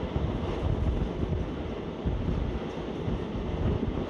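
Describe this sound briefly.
ICF passenger coaches running at speed, heard from on board: a steady rumble of wheels and bogies with a continuous rapid clatter of the wheels over the rail joints.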